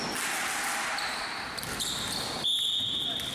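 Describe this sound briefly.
A basketball game on an indoor court: the ball bouncing on the wooden floor and sneakers squeaking.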